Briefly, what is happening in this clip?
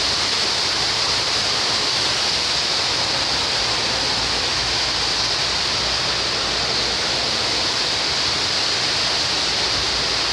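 Steady rushing noise with a strong, even hiss, unchanging throughout.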